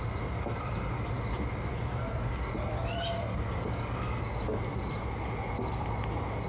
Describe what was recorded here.
In a small wood inside the Karlsaue during the documenta 13. The sound of a hörspiel like multi channel sound installation by Janet Cardiff and George Bures Miller. Also to be heard photo clicks of visitors and a child crying. soundmap d - social ambiences, art places and topographic field recordings